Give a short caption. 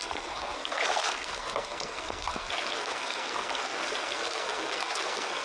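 Shallow rocky stream running and trickling over stones, with a few short sharp splashes.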